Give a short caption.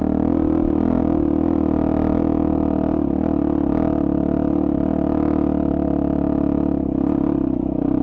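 Honda XR400 dirt bike's air-cooled single-cylinder four-stroke engine, heard close up from the bike, running at a steady low throttle with its pitch wavering slightly as it picks along a rocky trail. Occasional knocks and clatter come from stones under the wheels.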